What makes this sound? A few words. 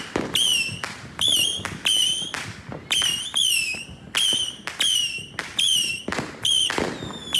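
firework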